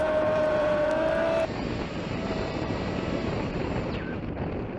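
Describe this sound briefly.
Electric motor and propeller of a small FPV plane whining.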